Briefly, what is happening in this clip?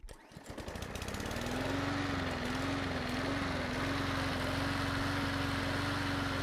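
Portable generator's small engine catching and running.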